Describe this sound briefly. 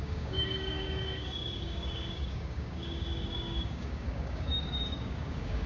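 Steady rumble of road traffic with several short horn toots.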